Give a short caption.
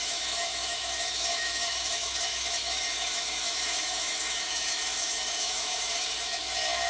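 Table saw running and cutting through boards, a steady motor hum under the loud hiss of the blade in the wood.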